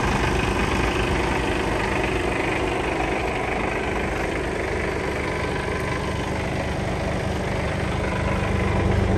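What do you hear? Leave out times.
Mercedes Actros 1840's 400 bhp Euro 6 diesel engine idling steadily.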